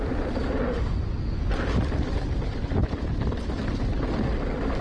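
Mountain bike riding fast down a dirt trail: wind rushing over the camera microphone, tyres rolling on dirt and the bike rattling over bumps, with a heavier thump about two and a half seconds in.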